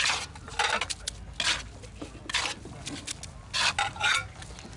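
Metal skimmer scraping and scooping rice against the wall of a big cast-iron kazan of plov, in short irregular strokes about two a second.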